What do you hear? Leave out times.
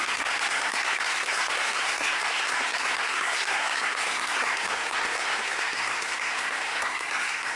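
Audience applause.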